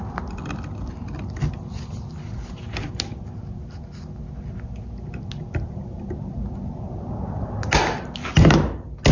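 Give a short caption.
Hand work on a greased coil spring in a steel Porsche Recaro seat hinge: scattered clicks and scraping of pliers on the spring and hinge plate.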